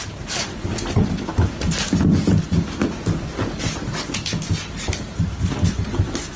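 Two Chihuahuas play-fighting on a floor cushion: scrabbling paws and bodies scuffling, with scattered light clicks and a louder thump about two seconds in.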